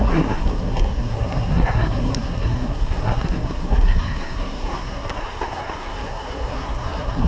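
Wind buffeting the camera microphone over the rumble of a downhill mountain bike's tyres on a dry dirt trail, with short clicks and knocks from the bike over bumps. It eases off briefly about six seconds in, then builds again near the end.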